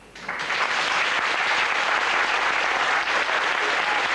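An audience applauding, starting about half a second in and holding steady.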